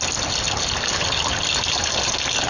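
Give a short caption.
Light rain falling on shallow water: a steady hiss of many small drops, dense and unchanging.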